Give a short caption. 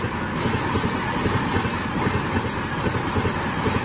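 Express train of LHB coaches hauled by a WAP7 electric locomotive passing close at speed.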